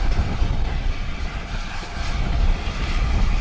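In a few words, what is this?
steam locomotive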